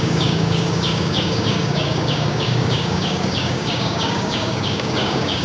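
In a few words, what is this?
insect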